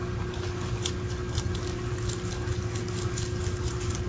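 Holland lop rabbit chewing leafy greens: faint, quick, crisp crunches, several a second and unevenly spaced, over a steady low hum.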